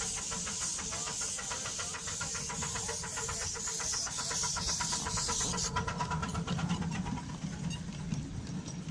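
7¼-inch gauge Tinkerbell miniature steam locomotive passing close by, hissing steam from its cylinders over a rapid, even beat of clicks. The hiss cuts off suddenly about six seconds in, leaving the clicking and low rumble of the passenger carriages rolling over the track, fading as they go.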